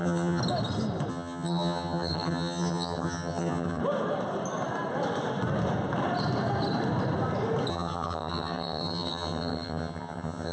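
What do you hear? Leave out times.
Basketball game sounds in a gym: a ball bouncing on the hardwood court in repeated knocks, with voices of players and spectators calling out around it.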